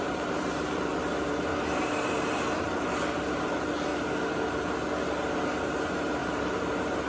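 An electric machine motor starts abruptly, rises to speed within a fraction of a second, and runs at a steady speed with a loud, even whir made of several fixed tones.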